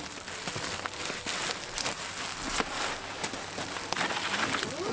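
Plastic bubble wrap and a cardboard box rustling and crinkling as a large bubble-wrapped panel is pulled out of the box, giving a dense crackle of many small clicks.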